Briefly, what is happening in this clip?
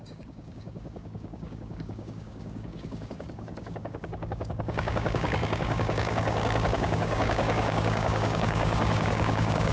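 Helicopter engine and rotor drone: a steady low drone with a thin high whine.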